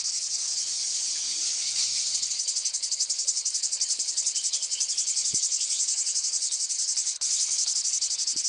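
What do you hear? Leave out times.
A dense, steady chorus of insects: a high-pitched, rapid trill.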